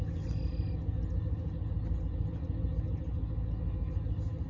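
Pickup truck engines idling, a steady low hum, left running to warm up on a cold morning.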